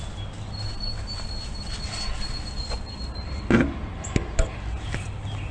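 Walking outdoors on grass: a thin high whistle held steady for about three seconds, then a few short knocks, over a low steady hum.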